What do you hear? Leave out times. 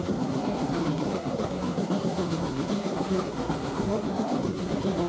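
Passenger coach of a heritage steam train running steadily along the line, its wheels rumbling and clicking on the rails, heard at an open window of the moving coach.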